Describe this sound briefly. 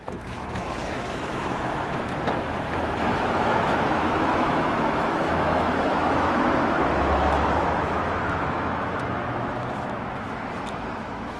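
Road traffic noise from the street below coming in through an open balcony door.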